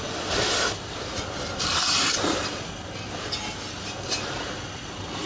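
Machined metal rings being handled and slid into a rolled metal smokebox shell: metal scraping and clinking, with a short scrape about half a second in, a louder one around two seconds in, then a few light clicks.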